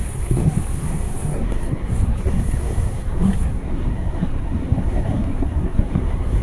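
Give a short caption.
Meitetsu electric train running at speed, heard from inside the carriage: a steady low rumble of wheels on rail with occasional light clicks.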